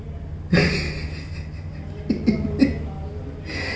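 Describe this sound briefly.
A man breathing heavily and unevenly.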